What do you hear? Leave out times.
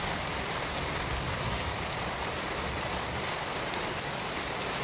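Shallow water running over stones and debris: a steady, even hiss of moving water with small splashes throughout.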